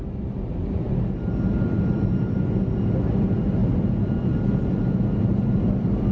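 Airbus A320 jet engines running, heard from inside the cabin: a steady low drone, with a faint high whine coming in about a second in.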